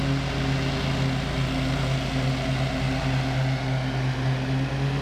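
Stand-on zero-turn mower's engine running steadily at working speed, its blades cutting tall, wet grass.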